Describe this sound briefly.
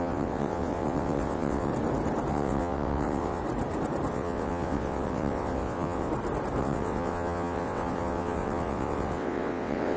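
Insects chirring.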